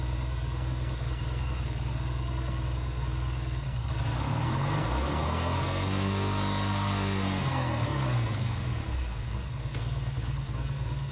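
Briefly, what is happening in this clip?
1970 Triumph T120R Bonneville's 650 cc parallel-twin engine running at idle with the throttle blipped.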